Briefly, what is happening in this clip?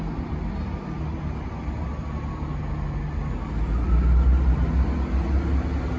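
A GWR Class 166 Networker Turbo diesel multiple unit pulls into the platform: a low diesel engine rumble that grows louder as it nears, with a faint rising whine.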